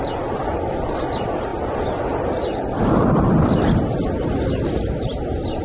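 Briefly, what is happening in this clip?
Outdoor woodland ambience.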